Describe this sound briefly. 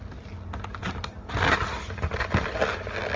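Latex modelling balloons squeaking and rubbing as they are twisted and handled, in two long spells with a short pause between them.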